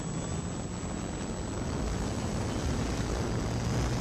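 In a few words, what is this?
RC airplane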